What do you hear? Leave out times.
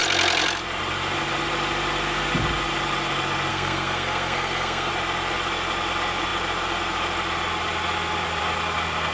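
Car engine running at a steady idle under the open hood.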